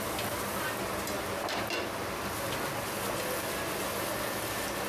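Desi ghee sizzling under a makki ki roti on a hot tawa as a steel spatula presses and spreads it, with two short knocks of the spatula against the griddle a little before the two-second mark.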